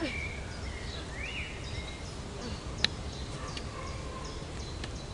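Steady low outdoor background noise with small birds chirping now and then, and one sharp click about three seconds in.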